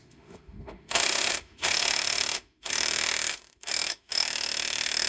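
Milwaukee M18 Fuel 3/4-inch cordless impact wrench hammering in about six short bursts, beginning about a second in, as it runs a driveshaft yoke nut up tight.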